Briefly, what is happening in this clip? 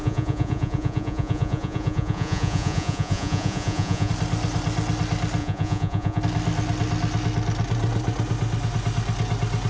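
Lanz Bulldog tractor's single-cylinder two-stroke hot-bulb engine running with a steady, rapid beat as the tractor is driven slowly.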